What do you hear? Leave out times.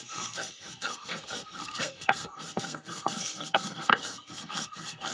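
Stone roller scraping and crushing dry-roasted whole spices on a flat grinding stone (sil-nora), grinding them to powder in quick rasping back-and-forth strokes.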